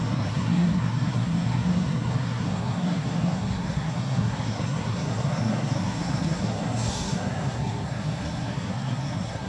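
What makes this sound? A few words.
vehicle engine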